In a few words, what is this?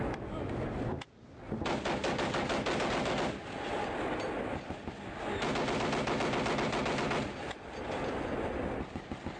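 machine gun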